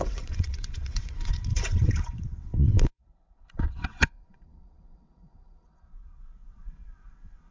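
Scraping and rustling of a small swimming crab being handled in a polystyrene box, over a loud low rumble. It cuts off suddenly about three seconds in. A few sharp clicks follow, then only a faint outdoor background.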